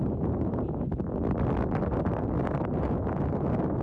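Wind buffeting the microphone: a loud, steady rumbling noise with small gusty crackles.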